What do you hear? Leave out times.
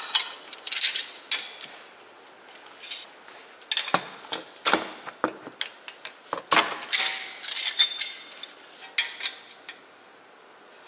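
Hand tools clinking against a brake caliper and a ratcheting wrench clicking as the caliper bolts are loosened and backed out.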